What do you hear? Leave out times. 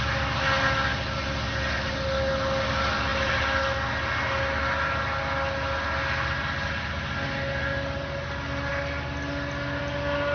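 A rear-end distributed-power (DPU) diesel-electric locomotive on a freight train, working hard under power as it moves away. Its engine drone and steady whine fade gradually.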